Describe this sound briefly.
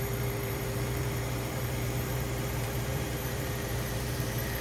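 Orion 50-watt laser cutter running as it cuts plywood.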